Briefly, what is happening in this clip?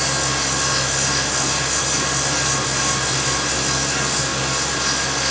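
Cotton candy machine's electric motor and spinner head spinning up.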